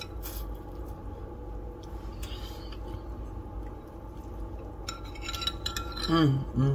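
Chopsticks clinking lightly against a bowl, a few faint taps, while noodles are eaten, over a steady low room hum. A voice starts up near the end.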